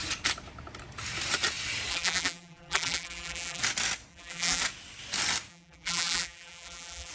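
Short bursts of ratcheting clicks, about seven or eight in quick succession, from a hand ratchet run down on the case bolts of a Toyota 7.5-inch clamshell front differential.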